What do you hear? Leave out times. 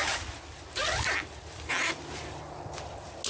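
Leaves and stems of spent runner bean plants rustling as an armful is handled and piled onto a raised bed: a run of irregular rustles.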